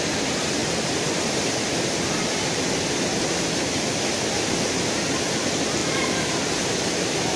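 Steady rush of a rocky mountain stream: an even, unbroken hiss of flowing water.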